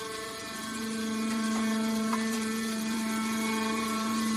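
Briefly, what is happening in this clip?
Hydraulic power unit of a horizontal scrap metal baler running: the electric motor and hydraulic pump give a steady pitched whine that swells and dips a little.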